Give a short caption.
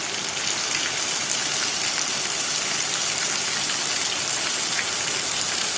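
Heavy rain falling steadily onto floodwater, a continuous dense hiss that does not let up.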